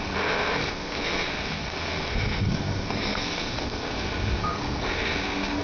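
A person breathing and sniffing close to the microphone, several soft breaths in a row, with a soft low bump about halfway through.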